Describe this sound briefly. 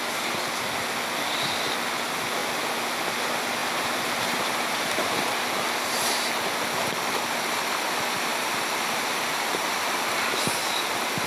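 Film rain machine spraying water from a tall rain stand: a steady hiss of artificial rain falling onto the ground.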